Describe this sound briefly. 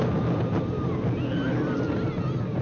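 Roller coaster train running along its track: a loud, steady rumble with wind buffeting, and a few faint thin high glides now and then.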